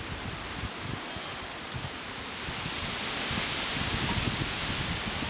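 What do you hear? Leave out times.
Steady rain falling on wet pavement and parked cars, with scattered sharp drip ticks.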